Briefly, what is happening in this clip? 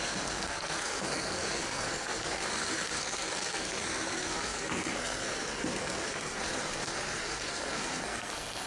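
Tomato and vegetable sauce sizzling and simmering in a frying pan, stirred with a wooden spoon that gives a few light taps and scrapes against the pan.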